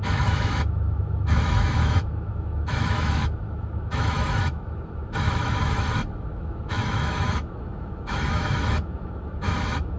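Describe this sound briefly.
Car FM radio being stepped up the dial between weak stations, playing hiss and static.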